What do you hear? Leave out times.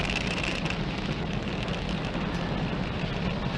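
Falcon 9 first stage's nine Merlin engines firing at liftoff thrust as the rocket climbs, a steady rushing rumble of rocket exhaust.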